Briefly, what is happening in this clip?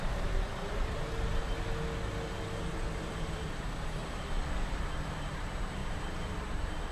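Low, uneven rumble of road traffic near a railway line.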